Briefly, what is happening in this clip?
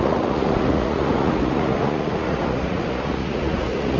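Ocean surf washing onto the beach, mixed with wind noise on the microphone: a steady rush with no separate events.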